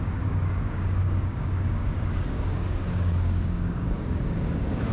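Steady motor-vehicle noise: a low engine hum under a wash of road-traffic noise, with no sudden events.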